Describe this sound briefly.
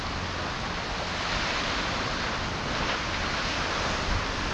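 Kayak paddling on the sea.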